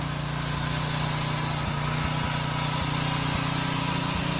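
Briggs & Stratton 875-series single-cylinder pressure-washer engine running steadily at full governed throttle with vegetable oil as its lubricant in place of motor oil, running smoothly.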